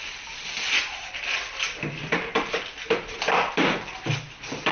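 Plastic bag and paper wrapping crinkling and rustling as packages are unwrapped by hand, in short irregular strokes that grow busier and louder from about two seconds in.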